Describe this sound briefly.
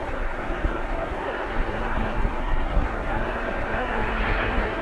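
Boeing 747-400's four jet engines on final approach.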